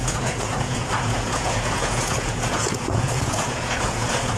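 Small clicks and light taps of a printed circuit board being handled while a replacement transistor's leads are pushed into it, with one sharp knock about three seconds in.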